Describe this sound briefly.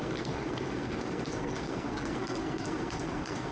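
A cat chewing and licking at a peeled banana: many small, irregular wet clicks, over a steady low hum.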